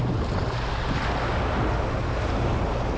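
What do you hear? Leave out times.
Wind blowing across the microphone over the steady wash of choppy sea waves, with heavy low buffeting throughout.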